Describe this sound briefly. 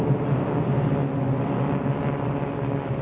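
Bell UH-1 Huey helicopter passing low, its two-blade rotor beating in even pulses.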